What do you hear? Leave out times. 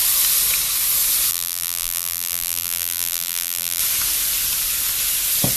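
Hilsa fish pieces sizzling steadily as they shallow-fry in mustard oil in a frying pan.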